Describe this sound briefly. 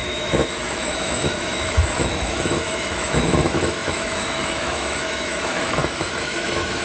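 Electric hand mixer running steadily, its beaters whirring through thick chocolate cake batter in a stainless steel bowl, with a few short knocks along the way.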